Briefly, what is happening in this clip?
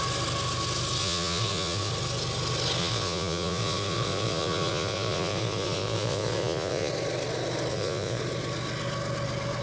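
Double-stack intermodal freight train passing close by, its steel wheels running over the rails in a loud, steady rush with squeals.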